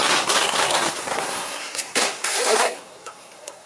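Lump charcoal poured from a bag into a metal chimney starter, the chunks clattering and rattling for about three seconds with one sharp knock partway through, then stopping.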